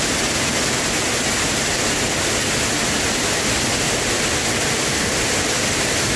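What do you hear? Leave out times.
Artificial waterfall pouring into its pool at close range: loud, steady rushing and splashing of falling water.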